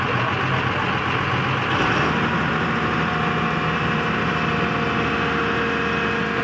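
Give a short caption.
Hyundai R215L excavator's diesel engine running steadily.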